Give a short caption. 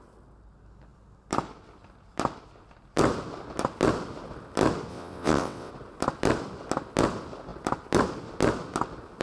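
Lesli Redhead Willow 25-shot firework battery firing its shots in quick succession, each a sharp bang with a short fading tail.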